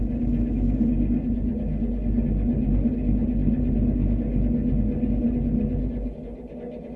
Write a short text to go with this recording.
contact microphone on a base of mechanical advertising board